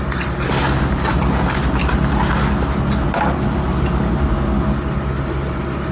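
Paper food wrapper being handled and opened around a chili dog: scattered soft crinkles and rustles, with one sharper click about three and a half seconds in, over a steady low hum.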